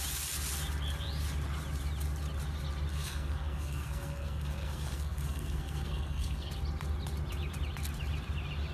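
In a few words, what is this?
garden trowel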